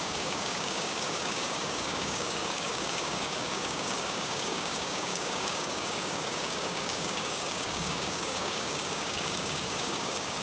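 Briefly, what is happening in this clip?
Steady, even rain with fine drops pattering on a surface.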